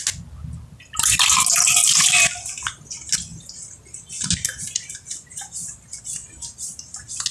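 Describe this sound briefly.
Wet hands rubbing a bar of homemade soap into a lather over a basin of water, a steady run of small squishing crackles.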